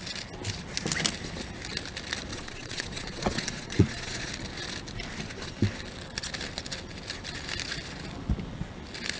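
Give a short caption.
Construction paper crinkling and rustling in short, irregular crackles as strips are threaded through a woven paper basket, with a few louder taps.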